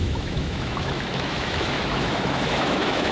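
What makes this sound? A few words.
waves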